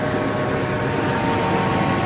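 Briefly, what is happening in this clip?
Steady background hum and hiss of a running fan, with a few faint steady tones.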